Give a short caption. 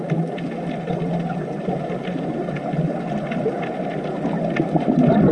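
Underwater recording: a steady muffled hiss.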